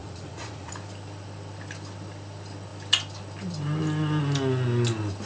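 A man humming an appreciative closed-mouth "mmm" while chewing, starting about three and a half seconds in, falling in pitch and wavering, then a second shorter hum near the end. Before it, only a few faint clicks over a low steady hum.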